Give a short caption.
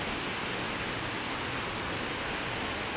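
A mountain river in flood, its fast, muddy water rushing over its bed in a loud, steady noise.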